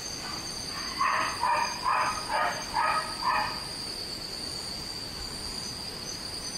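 Steady high-pitched drone of forest insects, with a run of six short pitched calls, about two a second, starting a little under one and a half seconds in.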